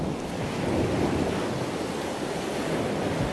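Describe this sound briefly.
Sea water rushing and splashing along a moving boat's hull, with wind buffeting the microphone.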